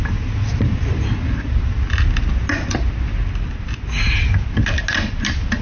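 Metal clinks and knocks of a steel breaker bar and socket working the bolts of an EGR valve assembly on a metal workbench, a few sharp strikes scattered through, over a steady low background rumble.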